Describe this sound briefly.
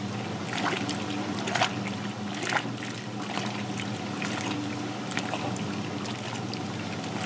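Vintage Sears Kenmore belt-drive top-load washing machine agitating a load of work pants: the motor and drive hum steadily while the agitator churns the water, with repeated splashing and sloshing in the tub.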